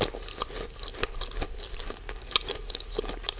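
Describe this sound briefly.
Close-up crunching and chewing of edible Ural clay that has been soaked in blue Uzbek clay.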